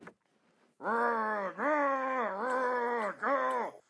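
A person's voice acting out a loud, strained groan in four long drawn-out notes, starting about a second in, after a single short click.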